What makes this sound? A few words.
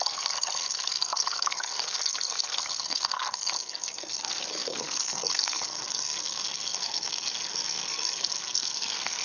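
water tap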